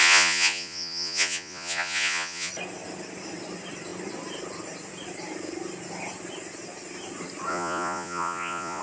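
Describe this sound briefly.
Steady chirring of insects in the surrounding vegetation.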